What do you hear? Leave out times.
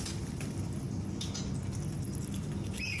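Young white crested ducks pecking and nibbling at watermelon rind, giving a patter of small wet bill clicks. Short high peeps come now and then, about seven in all, over a steady low background hum.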